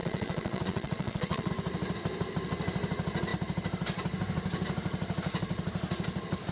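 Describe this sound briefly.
Railroad speeder's small engine running steadily under way, a fast, even putt-putt, with occasional clicks from the wheels on the rails.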